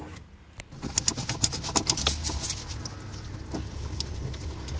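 Socket ratchet wrench clicking in a quick run of clicks for about two seconds as it loosens a fitting on a combi boiler's three-way valve, then a few lighter clicks and tool handling.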